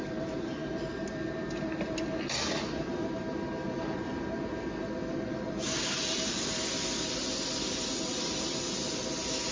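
Double twist buncher machine running, a steady mechanical hum with several held tones. A single sharp knock comes just under two and a half seconds in, and a loud, steady hiss cuts in suddenly about five and a half seconds in and keeps on.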